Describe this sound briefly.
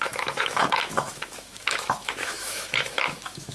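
A dog eating dry kibble from a plastic slow-feeder bowl: irregular clicks and rattles of kibble knocking against the bowl as the dog noses pieces out from between its bumps, mixed with chewing.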